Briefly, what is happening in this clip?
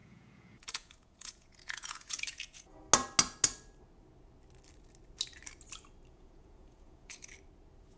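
An egg cracked on a stainless steel mixing bowl.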